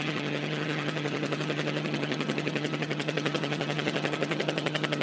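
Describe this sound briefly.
DJI Mavic Pro quadcopter's motors and propellers buzzing steadily as it comes in to land.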